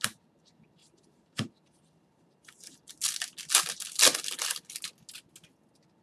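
Trading card pack's foil wrapper torn and crinkled by hand: a burst of crackling from about two and a half seconds in, lasting about two and a half seconds. Two short sharp clicks come first.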